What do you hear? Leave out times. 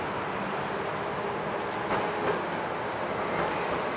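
Milan's vintage Peter Witt trams running on wet street rails.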